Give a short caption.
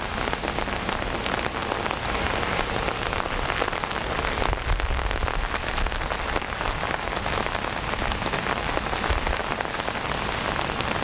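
Heavy rain falling steadily, a dense even hiss of drops on hard surfaces.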